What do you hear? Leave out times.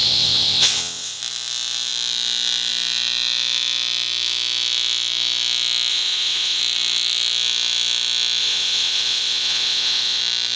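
Electric welding arc on aluminum brackets giving a steady, even buzzing hum.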